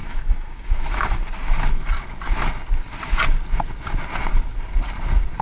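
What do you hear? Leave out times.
Skis sliding and hissing over snow on a downhill run, with occasional sharper scrapes and wind rumbling on the microphone.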